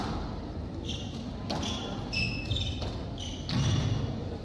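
Squash rally: sharp cracks of the ball being struck and hitting the walls, the loudest a deeper thud near the end, with short high squeaks of court shoes on the wooden floor in between.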